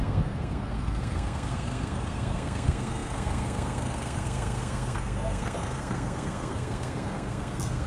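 Busy city street ambience: a steady low rumble of traffic and vehicle engines, with indistinct voices of passers-by. A brief high squeak sounds about seven seconds in.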